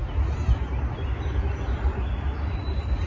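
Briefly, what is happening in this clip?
Lakeside outdoor ambience: a steady low rumble with scattered short, high chirps from small birds.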